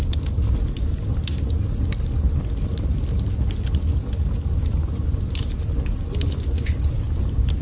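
Wood fire burning in a fireplace: a steady low rumble of flames with irregular small crackles and pops from the burning logs.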